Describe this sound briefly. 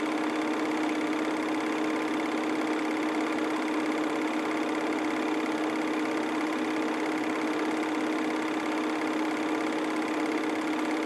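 Home-movie film projector running: a steady mechanical whir with a constant hum, unchanging throughout.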